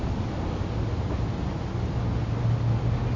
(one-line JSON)
{"title": "Winterfeldtplatz, Berlin, Deutschland - Winterfeldtplatz (Evening)", "date": "2013-09-23 19:00:00", "description": "evening on the winterfeldtplatz in berlin-schöneberg. you can hear the wind in the trees and the bells of the church ringing 7PM.", "latitude": "52.50", "longitude": "13.36", "altitude": "39", "timezone": "Europe/Berlin"}